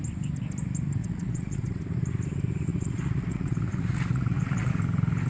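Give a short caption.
A steady, low, even rumble like a running engine, with faint high-pitched ticking over it.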